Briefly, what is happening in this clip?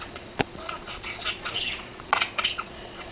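Budgerigar chattering in short, scattered chirps and warbles.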